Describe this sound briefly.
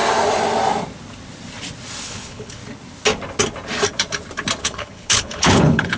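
Myford lathe running with a light steady hum while a drill in the tailstock chuck is fed into the work, with many small ticks and scrapes of cutting.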